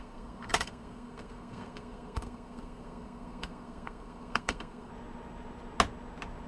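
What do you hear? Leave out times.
Plastic snap-in cover strip of a Toshiba Satellite C655 laptop being pressed back into place by hand along the top of the keyboard: scattered, irregular plastic clicks, with a few sharper snaps as the clips seat. A faint steady hum sits underneath.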